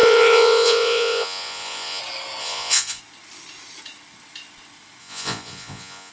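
Telephone line just after the call is hung up: a steady two-pitch tone for about a second and a half, then a sharp click about two and a half seconds in and a couple of faint knocks near the end.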